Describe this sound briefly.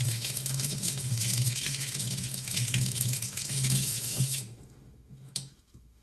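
Kitchen faucet running into a stainless steel sink while an apple is rinsed under the stream.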